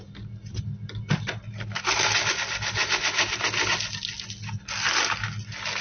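Dry crinkling and crackling in bursts as crispy fried shallots are added, after a few sharp clicks, over a faint steady low hum.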